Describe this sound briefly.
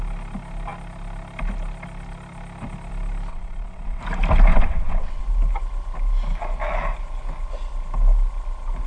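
Steady wind rumble on the microphone of a kayak-mounted action camera.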